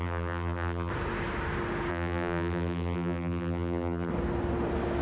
Sound effects > Vehicles
Sun Dec 21 2025 (16)
car, highway, road